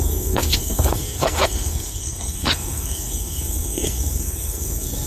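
Several sharp crackles and snaps in the first three seconds, over faint steady insect chirping.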